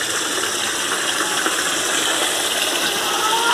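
Steady rush of running water in a backyard aquaponics system, with a faint rising whistle near the end.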